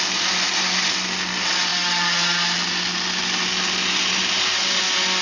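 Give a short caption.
Centrifugal juicer motor running at a steady high whine with a dense grinding noise as grapes are shredded, louder in patches when fruit is pushed through.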